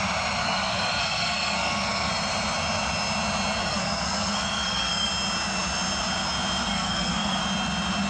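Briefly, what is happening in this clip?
Pilatus PC-24 business jet on the runway, its twin Williams FJ44 turbofans running with a steady layered whine over a low rumble. Some of the whine tones fall slowly in pitch, and the rumble strengthens as the jet comes close.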